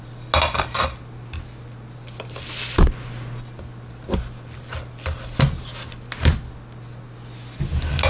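A large plate being handled over a plastic cutting board and table: scattered light knocks and taps, the sharpest about three seconds in and a few more near the end, over a steady low hum.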